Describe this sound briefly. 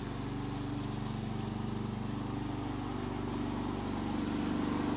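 Small petrol engine of a Honda Izy 466 SK walk-behind lawn mower running steadily.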